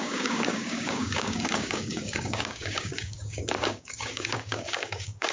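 Rustling with irregular crackling clicks over a faint low hum.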